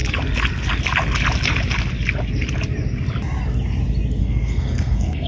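Water splashing and sloshing as bare feet wade through shallow paddy water, the splashes clustered in the first half, over a steady low rumble.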